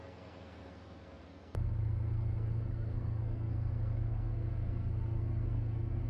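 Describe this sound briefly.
Off-road vehicle engine running while driving along a trail, steady with some slow rises in pitch.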